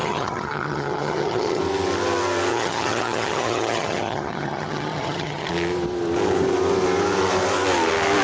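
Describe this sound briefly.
Several autocross sprint car buggies racing past, their engines revving high and rising and falling in pitch as they accelerate and pass.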